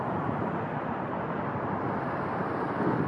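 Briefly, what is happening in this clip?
Steady rushing roar of a distant jet airliner's engines, with wind buffeting the microphone.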